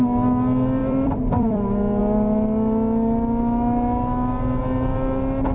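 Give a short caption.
Honda Civic Type R EP3's K20 2.0-litre four-cylinder engine heard from inside the cabin at full throttle on track.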